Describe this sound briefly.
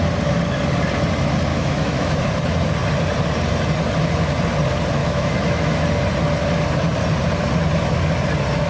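AVR Puma 4.0 self-propelled potato harvester running steadily as it lifts potatoes, with its engine under load and a steady whining tone from the machine over the engine noise.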